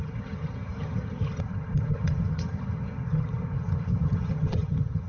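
A single sharp thud of a football struck by a placekicker's foot on a field goal attempt, about four and a half seconds in. A steady low wind rumble on the microphone runs under it.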